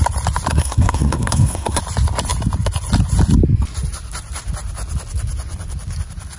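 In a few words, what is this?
shaving brush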